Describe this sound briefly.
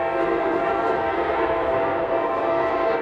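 A train's air horn sounding the grade-crossing pattern: two long blasts, a short one and a final long one.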